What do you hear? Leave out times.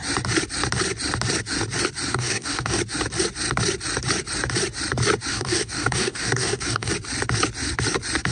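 Bow drill in use: the wooden spindle rubs in its socket on the wooden hearth board as the cord bow is drawn back and forth.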